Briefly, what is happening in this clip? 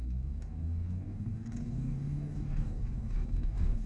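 Audi S5 engine through an AWE Tuning aftermarket exhaust while driving.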